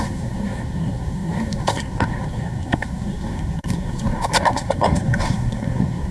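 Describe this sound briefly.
Silicone spatula stirring and scraping fried rice in a nonstick frying pan, with a steady frying hiss.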